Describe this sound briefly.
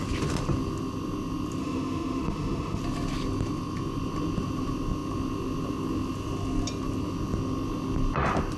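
Steady electrical hum under kitchen handling sounds.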